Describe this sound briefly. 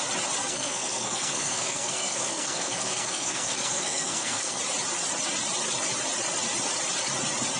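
Heavy rain pouring down in a storm: a steady, even hiss of rainfall with no breaks.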